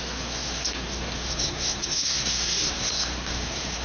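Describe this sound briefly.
Paper pattern piece and rayon fabric handled and smoothed flat by hand: faint paper-and-cloth rustling in short spells, with a few light ticks.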